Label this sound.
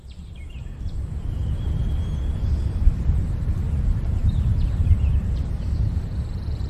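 rain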